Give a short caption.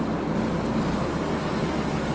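Sportsman 1000-watt portable generator running steadily with a loud, even engine drone.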